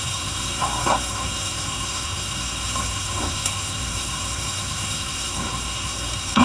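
Chopped onions, green peppers and garlic sizzling in hot oil in a steel pot, a steady hiss. Near the end come two sharp knocks as a wooden spoon strikes the pot.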